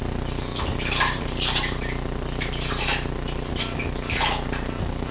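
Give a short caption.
Water splashing and sloshing in a bathroom sink as hands wash a wet pet rat, in short irregular splashes over a steady low hum.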